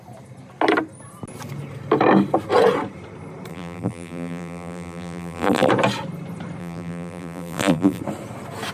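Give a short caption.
Nail gun firing brads into pine boards: a string of sharp single shots, often two or three in quick succession, between softer knocks and scrapes of the boards being handled on the table.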